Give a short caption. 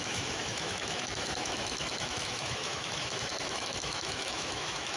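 N scale model train running around sectional track: a steady light rattle with many small clicks as the wheels pass over the rail joints.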